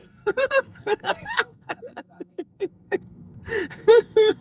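A woman talking in short bursts of speech that the recogniser did not write down, over a faint steady low hum.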